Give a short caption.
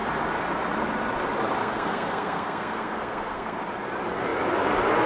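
A truck's engine running steadily.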